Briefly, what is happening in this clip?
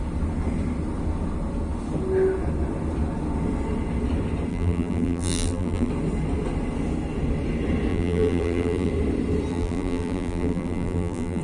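Steady low rumble of a train running, heard from inside the passenger carriage.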